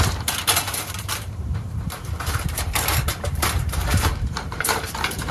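Irregular clicking and rattling of a wire-mesh live trap holding a caught cat, in two spells, over a steady low rumble.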